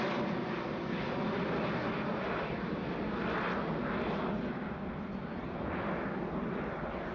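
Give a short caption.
Military jet taking off, its engine noise loud and steady, with faint whining tones that slowly slide in pitch as it passes.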